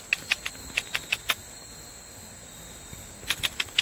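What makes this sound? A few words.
kissing call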